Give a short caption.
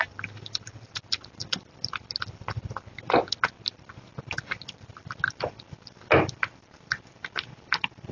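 Cat eating from a bowl: faint, irregular chewing and crunching clicks.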